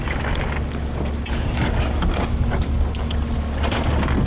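Steady wind rumble on the microphone of a small sailboat under sail, with scattered light clicks and rustles.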